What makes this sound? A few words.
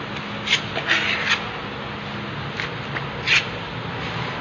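scraping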